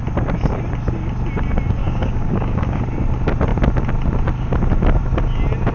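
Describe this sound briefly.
Motorcycle riding along a road.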